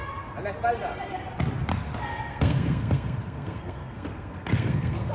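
Futsal ball being kicked and bouncing on a gym floor, a few sharp thuds about a second or two apart, echoing in the hall.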